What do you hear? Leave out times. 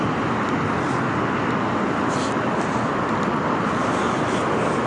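Steady traffic noise from the I-405 freeway, an unbroken rush of tyres and engines.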